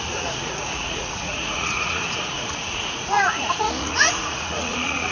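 A steady, pulsing high-pitched chorus of evening insects, with a high child's voice calling out twice about three and a half seconds in.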